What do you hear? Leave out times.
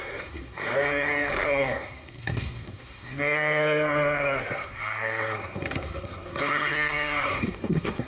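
Bottle-fed lambs bleating over and over at feeding time, many quavering calls overlapping one another.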